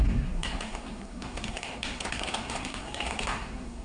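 Typing on a computer keyboard: a quick run of faint key clicks that stops shortly before the end.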